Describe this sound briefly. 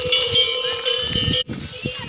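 Bells on pack yaks ringing and clinking steadily as a yak train walks.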